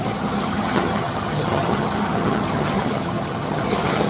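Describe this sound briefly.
Steady low drone of a passing cargo ship's diesel engine over wind and washing waves.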